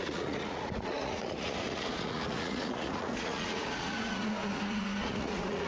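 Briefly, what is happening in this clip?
Wind buffeting the microphone over choppy water, with the drone of a motorboat's engine.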